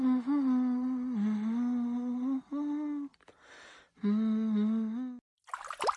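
A person humming two long held notes with a short breath drawn between them, the second note lower than the first.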